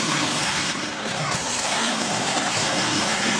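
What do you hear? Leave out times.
BearFoot monster truck's engine running loud and revving, its pitch rising and falling as the truck drives and turns, heard across an indoor arena.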